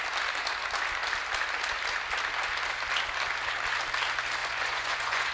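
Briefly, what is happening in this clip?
Audience applauding steadily: dense, even clapping with no break.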